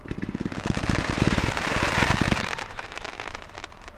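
Dominator 192 Proof 500-gram firework cake being lit: a rapid, sputtering crackle over a hiss. It swells about two seconds in, then dies down to a faint sizzle.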